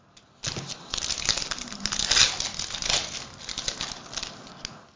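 A foil trading-card pack wrapper being torn open and crinkled by hand: a dense crackling that starts about half a second in and stops shortly before the end.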